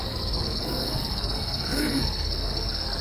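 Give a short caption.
Steady night chorus of crickets, an unbroken high-pitched trill.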